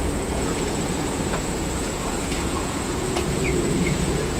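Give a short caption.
A steady high-pitched insect trill runs over a low background hum.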